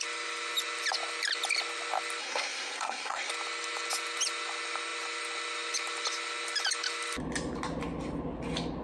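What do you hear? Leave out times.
Picking and scratching at the seal under the cap of a mustard squeeze bottle.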